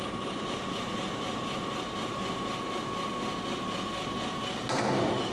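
Steady mechanical hum with a thin whine, then about five seconds in a single loud bang as the sculpture's black leather shoe is slammed down onto its hollow plywood lectern top, ringing off briefly.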